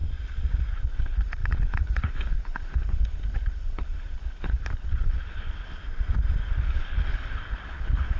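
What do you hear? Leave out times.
Wind buffeting the microphone as a mountain bike rolls fast downhill over rough trail, with many knocks and rattles from the bike.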